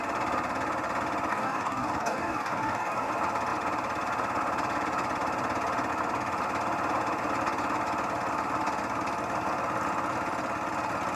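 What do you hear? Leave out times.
Harbor Freight mill-drill-lathe combination machine running steadily as its fly cutter takes a surfacing pass across a workpiece clamped in the vise.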